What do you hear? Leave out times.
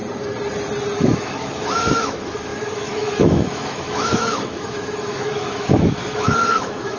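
UV flatbed inkjet printer printing four-colour onto wooden boxes.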